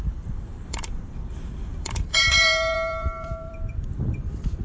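A bell struck once about two seconds in, ringing out for about a second. It sounds over a low rumble with a few short knocks.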